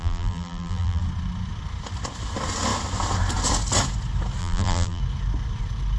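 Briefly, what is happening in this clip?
A steady low rumble like an idling engine.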